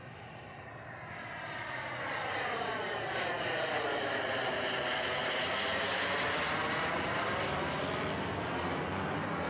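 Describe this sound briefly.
Turbine-powered RC model jet flying by.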